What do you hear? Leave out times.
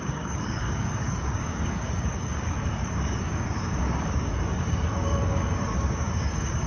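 Crickets chirping in a steady, fast, even trill over a low, continuous rumble.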